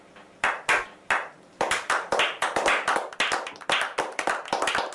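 A small group of people clapping their hands: a few slow, separate claps that quicken about one and a half seconds in into fast, steady clapping.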